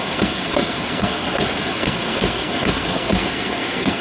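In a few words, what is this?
tool strikes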